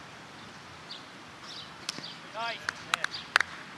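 A short shout about two and a half seconds in, among several sharp cracks, the loudest near the end.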